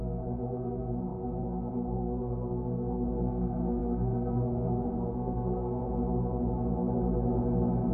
Soundscapes > Other
Dark Tense Ambient Soundscape
A dark and tense ambient soundscape featuring eerie textures and mystical tones. Perfect for thrillers, fantasy scenes, and mysterious cinematic moments.
ambient, atmosphere, background, cinematic, dark, dramatic, eerie, fantasy, film, game, haunting, horror, moody, mysterious, mystical, soundscape, supernatural, suspense, tense, thriller